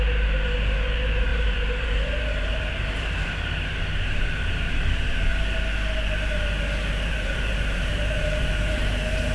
Düsseldorf, parking garage, alarm
Inside an inner city parking garage. The sound of a constant alarm signal and a service wagon passing by.
soundmap d - social ambiences and topographic field recordings
Düsseldorf, Germany